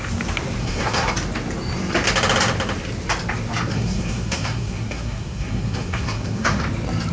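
Oriental-Siamese cross cat purring, a faint low steady rumble, with scattered light clicks and a brief louder higher-pitched sound a little over one and a half seconds in.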